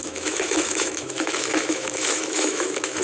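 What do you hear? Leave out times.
Black plastic parcel wrapping with fragile tape crinkling and crackling as fingers handle it and pick at it, in irregular bursts with a few sharper snaps.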